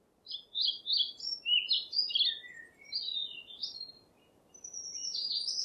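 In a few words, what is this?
songbird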